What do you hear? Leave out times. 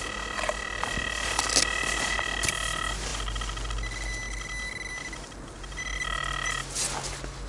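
XP Deus metal detector giving steady high-pitched target tones.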